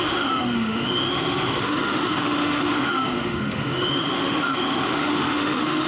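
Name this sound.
mixer grinder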